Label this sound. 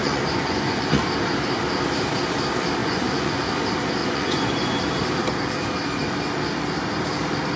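forest ambience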